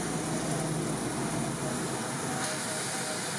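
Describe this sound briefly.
Water poured from a bottle onto the red-hot steel face of a forged claw hammer, hissing and sizzling steadily as it boils off into steam: the striking face is being quenched to harden it.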